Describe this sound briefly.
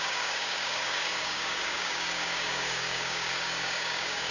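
Corded jigsaw cutting through a laminate floorboard in two passes.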